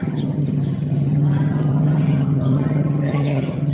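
An engine running with a steady low buzzing hum, growing louder over the first two seconds and fading toward the end, as a motor vehicle going by close at hand.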